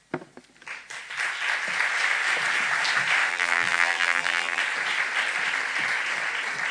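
Audience applauding. A single sharp knock comes just before it; the clapping starts about a second in, swells quickly, holds steady and eases off near the end.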